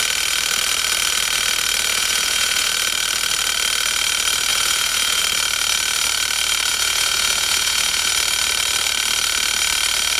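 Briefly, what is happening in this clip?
Cordless DeWalt power tool running steadily under load as it screws a helical earth anchor into the soil through an anchor-driving adapter.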